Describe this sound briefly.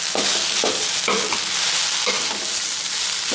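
Fried rice sizzling in a large metal pot as it is stirred and tossed with a spatula, with frequent sharp clicks and scrapes of the spatula against the pot over a steady hiss.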